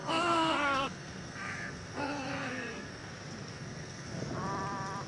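Little egret (Egretta garzetta) calling: four croaking calls, the first the loudest, the third falling in pitch.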